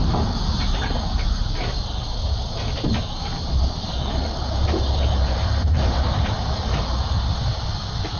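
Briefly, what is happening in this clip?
Insects chirring steadily.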